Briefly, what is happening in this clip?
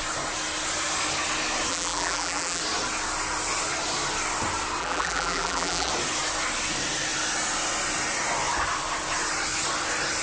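Dog wash station's blower dryer blowing air through a hose nozzle onto a wet dog's fur.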